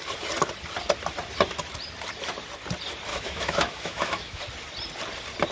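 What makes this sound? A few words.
meat washing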